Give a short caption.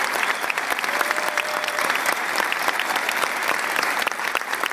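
Large crowd applauding: many hands clapping in a dense, steady ovation.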